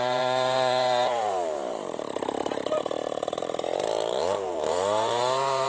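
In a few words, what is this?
chainsaw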